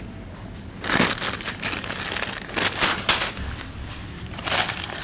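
Packaging crinkling and rustling as it is handled close to the microphone, in irregular loud bursts beginning about a second in.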